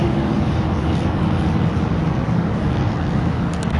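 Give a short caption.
Radio-controlled model airplane's small engine and propeller running as the plane flies.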